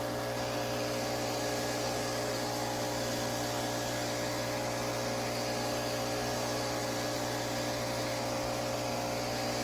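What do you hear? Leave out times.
Little Wonder Optimax walk-behind blower running steadily: an even engine hum under a constant rush of air from the fan, with no change in speed.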